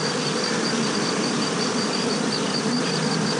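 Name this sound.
honey bees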